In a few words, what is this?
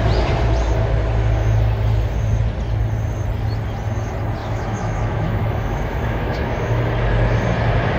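traffic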